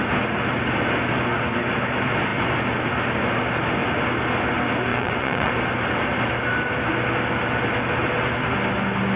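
Steady, even rushing noise with a low hum running under it, unchanging throughout.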